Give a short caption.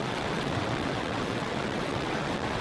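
Whitewater rapids of the Rideau River at Hogs Back Falls rushing over rocks: a steady, unbroken roar of fast-flowing water with no change in level.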